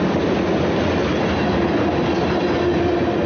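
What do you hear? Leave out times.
A CSX freight train's tank cars and covered hoppers rolling past close by.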